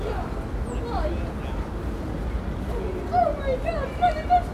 Children's adventure playground, Vltavanů, Praha, Czechia - Children's adventure playground
This playground has some rather high rope walkways leading to steep slides back to the ground, so sitting nearby the sounds of children exploring the possibilities regularly come from above your head. It was a cold and stormy day so not many were here, but they were obviously enjoying it. The right mix of excitement and scariness.
Praha, Česko, 9 April 2022, 13:56